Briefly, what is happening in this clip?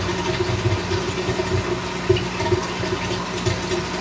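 The water pump of a 200-gallon aquarium humming steadily, with the tank's circulating water trickling and bubbling.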